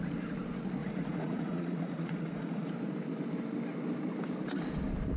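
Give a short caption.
Wind buffeting the microphone over water lapping against a kayak on open water.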